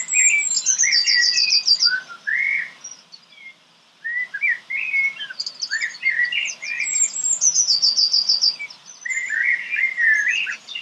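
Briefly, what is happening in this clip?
Songbirds singing.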